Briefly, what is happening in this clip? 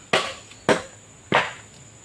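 A hand blade chopping at a split bamboo pole to knock out the nodes, each stroke a sharp woody crack.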